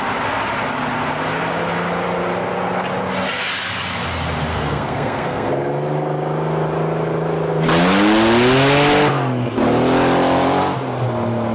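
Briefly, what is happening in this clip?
Off-road vehicle engines running on a muddy track: the Tatra 813 8x8 truck's air-cooled V12 diesel as it drives past.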